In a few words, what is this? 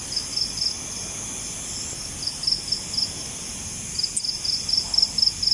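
cricket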